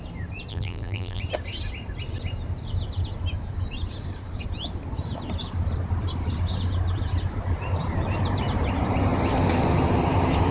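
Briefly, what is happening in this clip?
Small birds chirping and twittering repeatedly with short high calls and trills.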